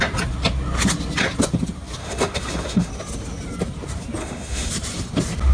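Hands handling a taped cardboard milk-carton box on a table: scattered taps and rustles, with two sharper knocks about one and a half and three seconds in.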